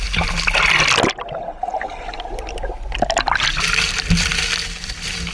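Water splashing and churning right at a camera held at the surface of a swimming pool beneath a waterfall. About a second in, the sound goes suddenly muffled for about two seconds, as when the camera dips under the water, then the open splashing comes back.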